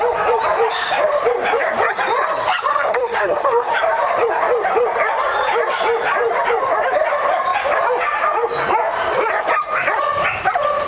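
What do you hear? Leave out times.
Many kennelled dogs barking and yelping at once in a dense, unbroken chorus.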